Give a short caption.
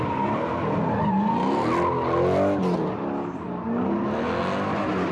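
A car drifting with its tires squealing continuously while the engine revs up and down.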